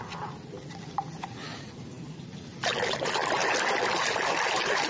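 A few light clicks of plastic toy cars being handled in a plastic basket, then, about three seconds in, a hand sloshing and splashing through muddy water in a plastic tub.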